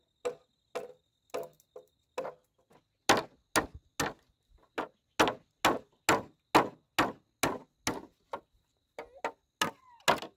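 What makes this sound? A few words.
chopping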